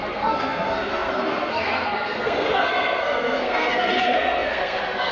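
Many voices chattering at once, talking over each other, with the echo of a large sports hall.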